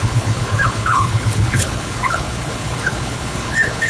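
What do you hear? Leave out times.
Puppies giving faint, short whimpers and squeaks as they play.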